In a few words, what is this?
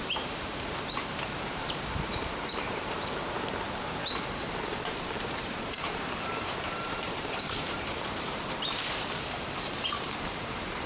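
animal call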